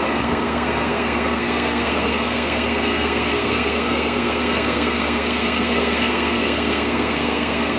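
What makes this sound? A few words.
machine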